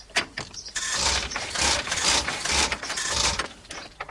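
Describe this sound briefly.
A 1902 Wolseley's engine being hand-cranked with the starting handle, set on half compression.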